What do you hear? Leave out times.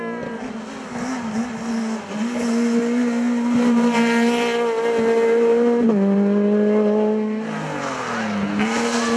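Hillclimb racing cars' engines revving hard, several cars in turn, the pitch climbing and dropping sharply again and again through gear changes and braking for the bends.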